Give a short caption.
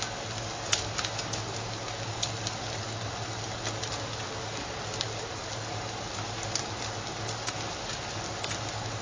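Beaten egg with onion and chilli sizzling in oil in a nonstick frying pan as an omelette fries: a steady hiss with scattered crackles and pops.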